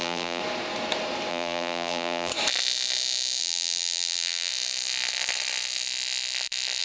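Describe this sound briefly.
Lotos TIG200 AC TIG arc buzzing steadily as it welds aluminum.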